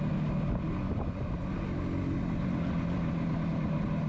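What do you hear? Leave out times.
1976 Yamaha RD400's two-stroke parallel-twin engine running as the motorcycle pulls away and rides, its pitch rising and falling repeatedly as it speeds up and slows.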